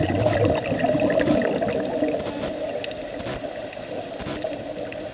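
Underwater sound through a camera housing: a steady muffled hum with scuba regulator exhaust bubbles gurgling, loudest for about a second at the start and again near the end.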